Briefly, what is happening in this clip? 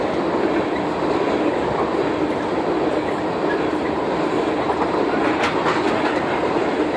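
Crude-oil tank cars of a freight train rolling past close by: a loud, steady noise of steel wheels running on the rails, with fast, continuous clicking.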